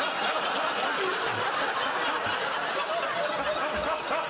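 A studio audience laughing together, with the host laughing among them.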